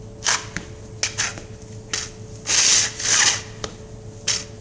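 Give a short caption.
Sneakers stamping on and grinding a flattened metal coffee can against a hard floor: irregular crunches, clanks and crinkling scrapes of crushed sheet metal.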